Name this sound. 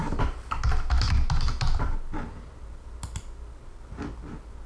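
computer keyboard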